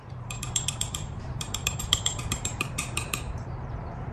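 Rapid ratcheting clicks, about ten a second, in two runs: a short one about half a second in and a longer one of nearly two seconds.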